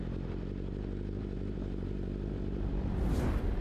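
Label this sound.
motorcycle engine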